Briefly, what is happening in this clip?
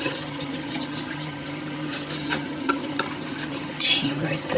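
Paper being handled: a sheet of envelope paper lifted, unfolded and refolded, with scattered rustles, crinkles and light taps against the craft mat. A steady low hum runs underneath.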